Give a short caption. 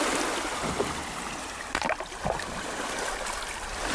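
Small lake waves washing in over a pebble and cobble shore.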